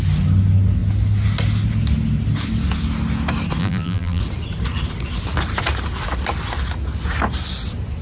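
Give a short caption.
Paper pages of a hardcover journal being turned and smoothed by hand: soft rustles and short paper flicks, with birds singing in the background.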